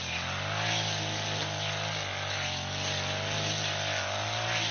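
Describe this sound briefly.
Four-stroke backpack brush cutter (a Chinese Honda-copy engine) running at high speed while cutting tall grass. Its engine pitch keeps dipping and recovering as the cutting head bites into the grass, over a steady hiss of grass being slashed.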